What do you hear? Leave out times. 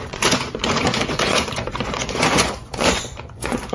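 Plastic fruit bag crinkling and rustling as it is handled, with irregular crackles.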